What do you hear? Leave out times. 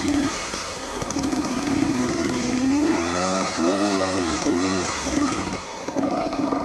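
Dirt bike engine running at a steady throttle.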